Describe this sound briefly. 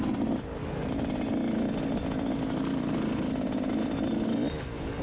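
Dirt bike engine ridden off-road, heard close up from the rider's helmet.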